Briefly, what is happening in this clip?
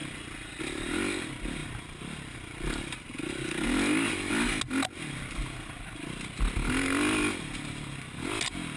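Dirt bike engine being ridden hard, its pitch rising and falling as the throttle opens and closes, with sharp knocks and rattles now and then as the bike goes over bumps.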